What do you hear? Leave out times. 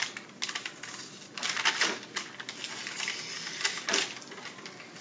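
A stiff brown paper sheet rustling and crinkling as it is handled and folded by hand.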